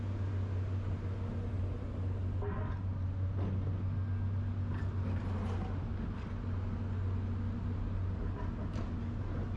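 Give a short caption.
A motor vehicle running, with a steady low drone throughout.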